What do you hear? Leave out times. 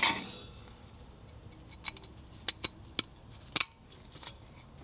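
Hard objects clattering and clicking as they are handled and set down.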